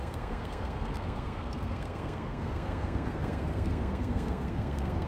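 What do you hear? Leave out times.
Steady low rumble of distant motor traffic.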